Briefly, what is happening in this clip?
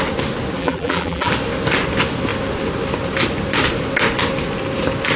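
A deck of tarot cards being shuffled by hand, overhand style.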